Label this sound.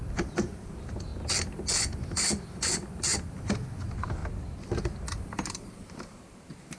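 ratchet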